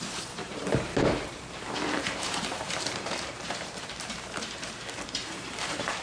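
Swatches in an upholstery fabric sample book being flipped and handled: soft rustling and flapping with light clicks, and a thump about half a second in.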